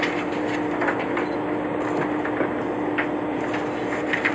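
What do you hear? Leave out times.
The Setsugekka diesel railcar idling at a standstill, heard from inside the cabin as a steady hum with one low, constant tone.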